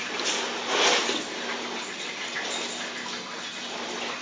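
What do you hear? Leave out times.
Scattered clicks, taps and light rattles of kittens playing around a wire exercise pen and a dangling toy on a tile floor.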